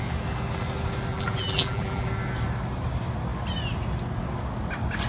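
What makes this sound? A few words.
animal calls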